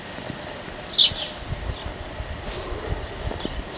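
A large dog flopping down and rolling in grass: faint rustling and a few soft thumps, with one brief high, falling squeak about a second in.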